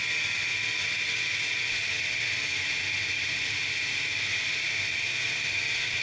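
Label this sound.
snowmobile engine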